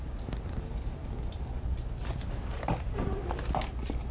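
Small cruiser skateboard rolling over a smooth tiled floor: a steady low wheel rumble, with two sharp clicks a little before and just after three seconds in, and a loud thump at the very end.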